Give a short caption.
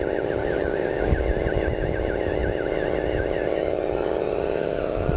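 Electric motor and gearbox of an Axial Jeep JK RC scale crawler whining under load as it climbs loose gravel.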